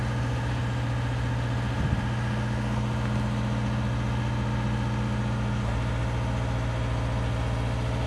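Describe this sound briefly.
JLG 80-foot boom lift's engine running steadily at a constant speed, a low even hum, likely working the hydraulics as the boom is raised.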